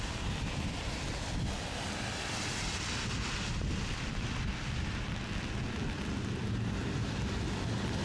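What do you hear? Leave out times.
Tram running along the track.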